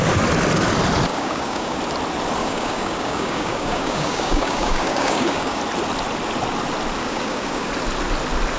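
A small mountain creek rushing over boulders: a steady sound of flowing water. About one and a half seconds in it changes abruptly to a slightly quieter, thinner rush.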